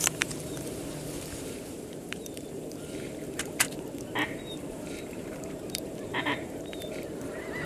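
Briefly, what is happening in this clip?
Geese honking faintly a few short times over a steady low rumble.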